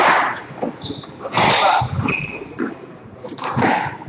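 Squash shoes squeaking on the court's wooden floor several times, short high squeals, between louder short bursts of noise.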